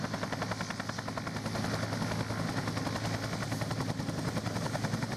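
Bell UH-1 Huey-type helicopter running on the ground with its two-blade main rotor turning: a fast, even blade slap of about ten beats a second over a steady low hum.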